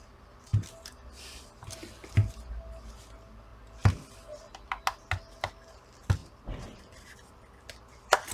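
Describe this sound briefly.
Irregular small clicks and knocks of a plastic-and-rubber power bank case being handled and pried at along its edges with a thin opening tool.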